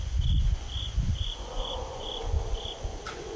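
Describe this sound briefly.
Night insects, crickets or katydids.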